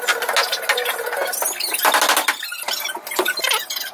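Handling noise from flat-pack furniture assembly: panels and hardware clicking, knocking and scraping on a tile floor, with some squeaks. About halfway through comes a short burst of rapid, even ticking, the loudest sound.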